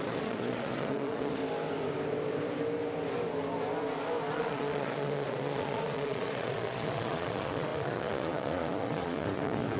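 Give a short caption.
A field of IMCA Modified dirt-track race cars running at racing speed, their V8 engines blending into one loud, steady drone that wavers in pitch as drivers lift and accelerate through the turns.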